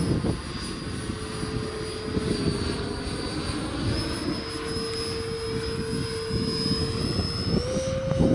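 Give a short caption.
Electric ducted fan of a radio-controlled model jet whining in flight, its pitch stepping up and down as the throttle is changed, with wind buffeting the microphone.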